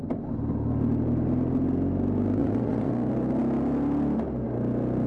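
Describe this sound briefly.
BMW R1200GS boxer twin engine running under throttle, heard from on board the motorcycle.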